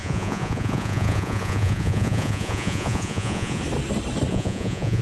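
Quad bike (ATV) engine running steadily while riding over sand.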